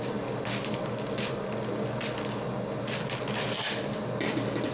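Light, irregular clicks and taps of small cereal puffs being shaken out of a plastic canister and landing on a plastic high-chair tray, one tap louder about four seconds in, over a steady low hum.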